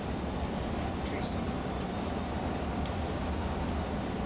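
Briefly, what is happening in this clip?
Tour coach cruising on a motorway, heard from inside the cabin: a steady low rumble of engine and tyres on the road, with a faint steady hum.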